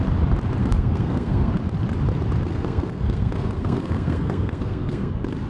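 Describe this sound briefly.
A large fireworks display going off in a dense, continuous barrage: many overlapping bangs and crackles over a deep rumble.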